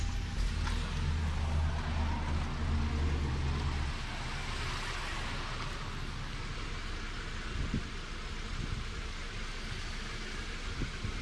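2012 Honda Civic natural gas car's 1.8-litre four-cylinder engine just started and running at a raised idle, which drops to a lower, steady idle about three and a half seconds in. The engine carries a P0303 misfire on cylinder 3.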